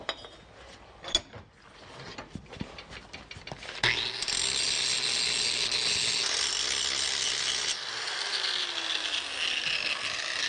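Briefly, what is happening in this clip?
Angle grinder grinding and sanding the coped end of a steel tube clamped in a vise, dressing the cope to fit.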